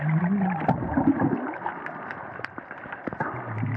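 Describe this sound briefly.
Muffled water noise heard through an underwater camera.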